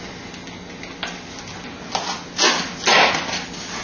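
A Philadelphia cream cheese package being opened by hand: a faint tick, then a few short rustling sounds in the second half, the loudest about three seconds in.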